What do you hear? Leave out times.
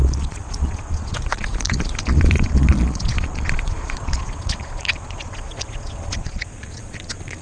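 Cat chewing and biting on a freshly caught mouse, a steady run of small crunching clicks heard close up from its collar.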